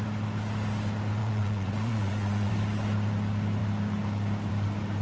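Rushing floodwater of a river in spate, a steady noise, with a steady low mechanical hum running under it.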